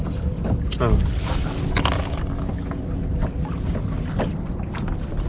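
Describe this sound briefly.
Steady low rumble of wind on the microphone and choppy water around a small open fishing boat, with scattered short clicks and knocks from handling on board.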